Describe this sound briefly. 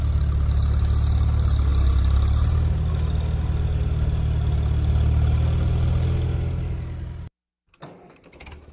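Tractor engine sound running steadily, heavy in the low end, in separate clips.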